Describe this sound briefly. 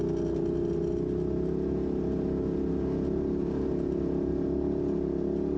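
Off-road vehicle engine running at a fairly steady speed, its pitch drifting only slightly, over a constant low rumble.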